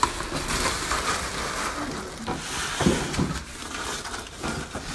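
Plastic wrap and snack bags crinkling and foam take-out containers being handled: a steady rustling hiss with scattered light clicks.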